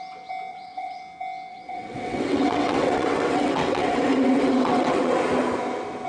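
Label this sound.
railroad crossing bell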